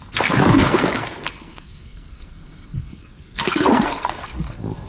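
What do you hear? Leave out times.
Hooked giant snakehead thrashing at the water's surface beside the boat.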